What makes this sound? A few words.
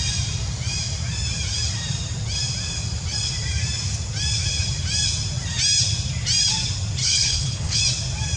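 bird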